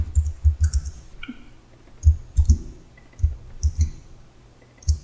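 Typing on a Mac keyboard: faint, irregular key clicks in several quick runs with short pauses between them.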